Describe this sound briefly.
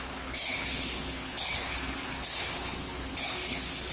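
Spray foam gun spraying closed-cell foam in short repeated passes.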